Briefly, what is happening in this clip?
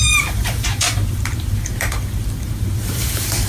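A three-week-old kitten gives one short high mew.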